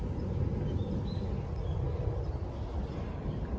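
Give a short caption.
Outdoor garden ambience.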